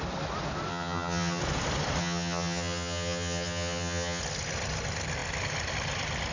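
Propeller aircraft engine running with a steady drone. The sound changes abruptly about a second in and again partway through.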